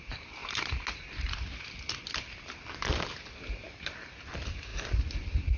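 A handful of faint, sharp clicks and crackles over near silence, the loudest about three seconds in.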